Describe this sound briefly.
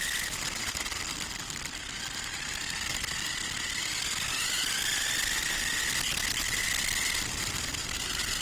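Small electric motor and gearbox of a Mini Rock Climber toy RC truck whining, rising in pitch several times as it accelerates, over a steady rumble of its tyres on the rough car-park tarmac.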